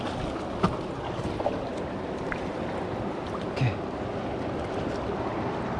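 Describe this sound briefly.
Steady rush of flowing river water, with a few brief ticks.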